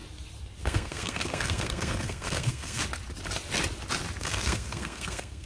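Wood-shavings bedding being scooped with a plastic scoop from a plastic-wrapped bale and tipped into a plastic bucket: repeated rustling and crinkling, with a sharp knock about a second in.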